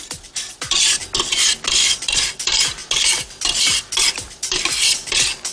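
A spatula scraping the inside of a stainless steel mixing bowl in repeated strokes, about two or three a second, clearing the last of the cake batter into the baking tray.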